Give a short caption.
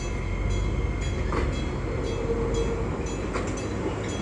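Enoden electric train running, heard from on board.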